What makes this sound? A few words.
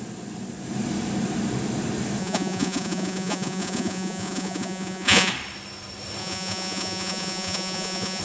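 cooker hood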